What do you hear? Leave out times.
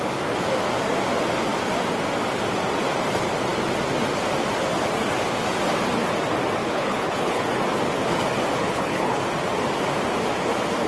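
Whitewater rapids on a canoe slalom course, a steady rushing of churning water.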